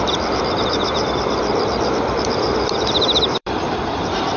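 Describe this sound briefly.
Insects chirping in the riverside grass.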